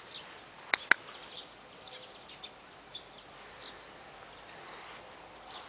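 Scattered faint bird chirps, with two sharp clicks a moment apart about half a second in.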